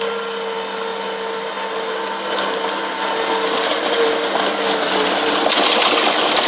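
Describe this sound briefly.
Crawler bulldozer's diesel engine running steadily under load.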